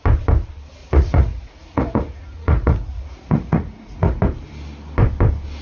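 Repeated double knocks on the roof of a Dacia Spring, about one pair a second. The roof panel is freshly lined with vibration-damping and foam sound-deadening layers, so the knocks no longer give the hollow, empty sheet-metal sound; the panel only moves a little.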